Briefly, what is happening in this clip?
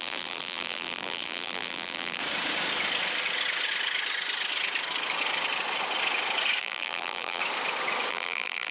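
Freight train passing close beneath: hopper wagons rolling over the rails.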